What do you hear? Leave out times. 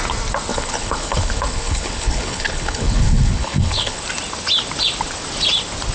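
A small terrier eating raw meat and chicken necks from a stainless steel bowl: chewing and crunching on bone, with irregular clicks of teeth and food against the metal bowl. A steady high buzz runs underneath.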